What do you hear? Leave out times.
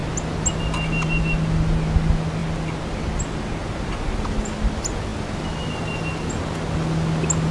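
Small songbirds calling.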